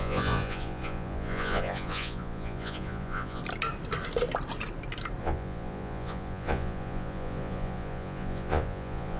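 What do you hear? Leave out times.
Kitchen handling of a pot and its steel lid.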